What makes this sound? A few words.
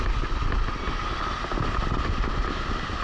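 wind and surf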